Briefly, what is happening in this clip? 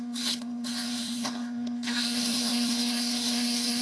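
Tool work on a lawn tractor's engine drive pulley.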